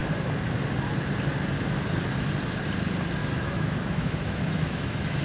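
Steady rumble of road traffic and motor engines in the background, with no single event standing out.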